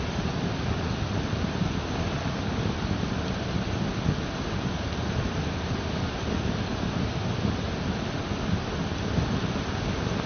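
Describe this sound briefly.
Open flame of a burning pine-resin-soaked cloth torch, a steady hiss with a low flutter.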